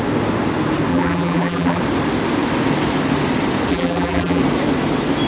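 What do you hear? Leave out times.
Steady street-traffic noise, an even rumble with no distinct events.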